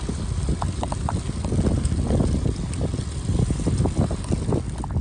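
Wind rushing over the microphone and tyre noise from a touring bicycle riding on a wet gravel road, with frequent small rattles and knocks.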